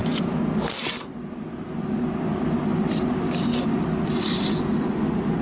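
Bendable pipe cleaner scratching over the nonstick grid plates of a waffle maker, digging out burnt-on potato crusts, in faint irregular scrapes. A sharp click about half a second in.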